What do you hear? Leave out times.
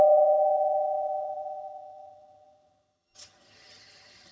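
Two-note doorbell-style chime, a ding-dong: a higher note is struck.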